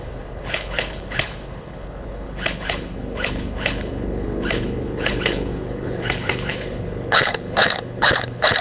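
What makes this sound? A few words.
airsoft gun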